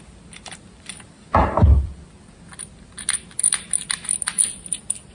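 Small parts of a chainsaw carburetor clicking and ticking as it is taken apart by hand, with one louder thump about one and a half seconds in.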